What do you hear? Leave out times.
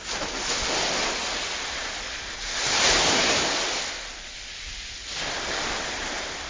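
Small sea waves washing onto the shore.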